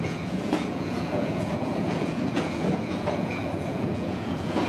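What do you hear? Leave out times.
Passenger train carriages running along the line: a steady rumble of wheels on rails, with irregular clicks and knocks as the wheels cross rail joints and points.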